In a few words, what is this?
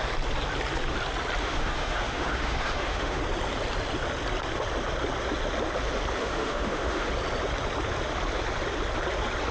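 footsteps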